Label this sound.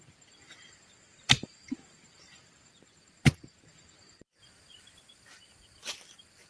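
bamboo stake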